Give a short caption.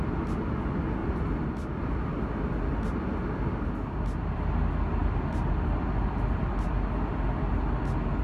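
Airbus A340-600 cabin noise in cruise: a steady rumble and hiss of airflow and the four engines.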